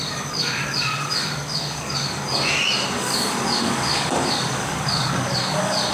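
A small bird chirping steadily in the background, with short, slightly falling chirps about three a second. A faint marker scratches on a whiteboard, and there is one sharp tap about four seconds in.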